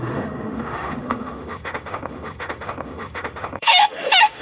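Skateboard wheels rolling downhill on asphalt, a steady rolling noise with scattered clicks that slowly fades as the board moves away. It cuts off abruptly near the end, and two short, high-pitched cackling laughs follow.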